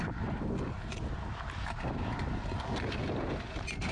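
Stunt scooter's 110 mm wheels rolling over concrete, a steady rumble with scattered sharp clicks and rattles, and wind buffeting the microphone.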